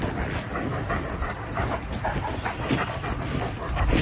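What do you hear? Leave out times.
Great Pyrenees puppy panting faintly, with small irregular rustles and clicks of paws on dry pine needles.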